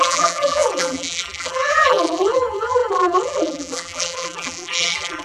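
Baby monkey crying: a run of long, wavering, whining calls that rise and fall in pitch. Water splashing in a metal basin joins in near the end.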